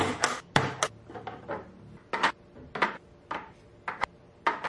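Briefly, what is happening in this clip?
Groceries handled and set into clear plastic organizer bins: rustling and crinkling of food packaging, with taps and clicks of items put down in plastic containers.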